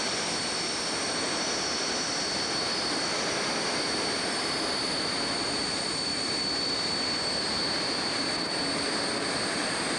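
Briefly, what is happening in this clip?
Steady jet-engine noise.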